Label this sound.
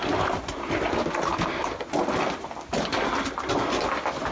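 footsteps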